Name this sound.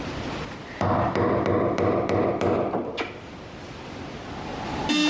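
hammer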